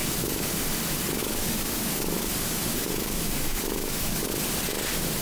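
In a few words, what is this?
kitten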